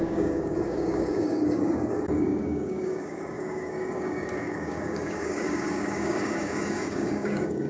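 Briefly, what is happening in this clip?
Film soundtrack played through a TV.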